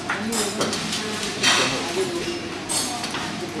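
Low voices in the room, with three short, bright noises about a second apart from a steel flambé pan and the utensils at its burner.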